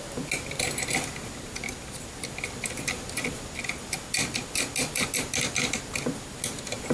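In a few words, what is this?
nut and bolt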